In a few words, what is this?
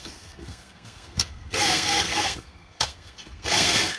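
sewing machine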